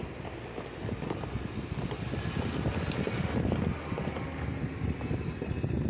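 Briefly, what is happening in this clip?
Hummer H3 crawling past over loose rock.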